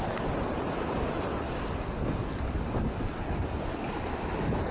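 Small waves washing in and fizzing over the shallows at the water's edge, a steady rush, with wind buffeting the microphone.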